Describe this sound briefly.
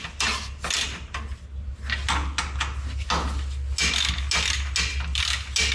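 Hand ratchet clicking in quick runs as connecting rod cap bolts on a Minneapolis Moline U302 engine are tightened, with a few short pauses between runs. A steady low hum lies underneath.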